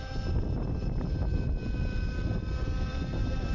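Small glow-fuel (nitro) engine of an RC helicopter running at flying speed: a steady high-pitched whine with the rotor's low whooshing rumble underneath, getting louder about half a second in as it comes in low toward the microphone.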